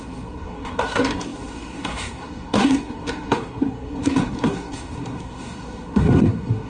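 Kitchen clatter: scattered knocks and clinks of dishes and pans being handled, over a faint steady hum. The loudest thumps come about six seconds in.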